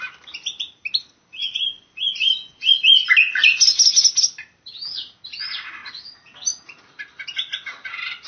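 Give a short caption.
Common nightingale singing.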